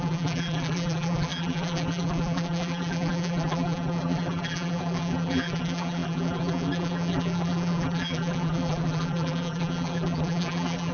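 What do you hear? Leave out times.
Tractor engine running steadily, towing an Allis-Chalmers side-delivery hay rake through cut hay.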